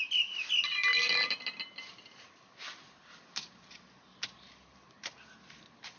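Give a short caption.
A hand trowel digging into garden soil, with sharp clicks and scrapes as the blade strikes the earth.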